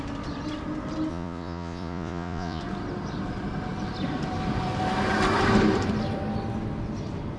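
Three-wheeled auto-rickshaw engine humming as it approaches and passes close by, loudest about five and a half seconds in, then fading. Faint short bird chirps sound throughout.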